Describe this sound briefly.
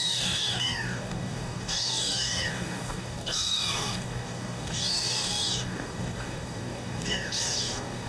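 Young kittens meowing repeatedly, about fifteen short high calls with pauses between, each one falling in pitch.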